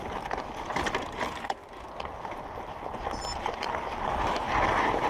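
Mountain bike riding over a loose gravel trail: the tyres crunch and scrabble on loose stones, with sharp knocks and rattles from the bike. It gets louder a little before the end.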